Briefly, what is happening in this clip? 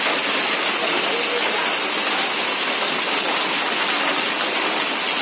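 Heavy rain falling steadily on a road, an even hiss throughout.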